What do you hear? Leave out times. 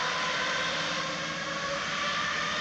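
Spirit Airlines Airbus A320neo with Pratt & Whitney PW1100G geared turbofans on its takeoff roll, the engines at takeoff thrust. A loud jet rush with a whine that rises steadily in pitch as the jet accelerates down the runway.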